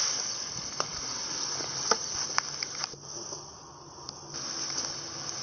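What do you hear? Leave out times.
Tap water spraying from a garden hose wand into a five-gallon plastic bucket packed with pulled weeds.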